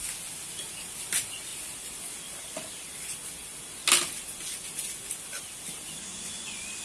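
Fresh banana leaf handled and folded by hand into a food wrapper: soft rustling and crackling of the leaf, with a few sharp snaps, the loudest about three and a half seconds in.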